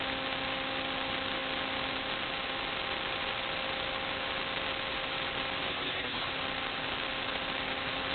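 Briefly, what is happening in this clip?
Steady electrical hiss with a faint, unchanging hum of several steady tones from the sewer inspection camera's recording system. No distinct sound events.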